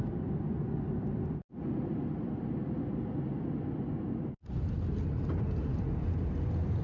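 Cabin noise from a window seat of a Boeing 737 MAX airliner: a steady rumble of jet engines and airflow. It is cut abruptly twice, about one and a half and four and a half seconds in, and the last part, on the runway, has a heavier low rumble.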